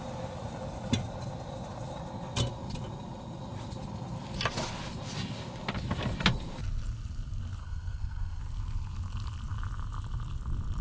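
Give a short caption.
Clinks and knocks of camp cookware being handled.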